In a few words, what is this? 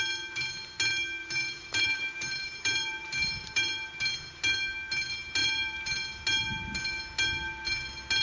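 crossing bell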